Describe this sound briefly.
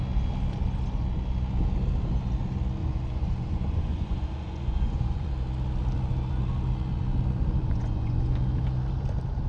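A steady low engine hum runs throughout.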